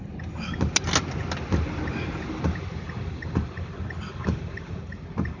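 A car creeping through floodwater, heard from inside the cabin: water swishing against the car, a thump about every second, and a faint quick ticking, about three a second.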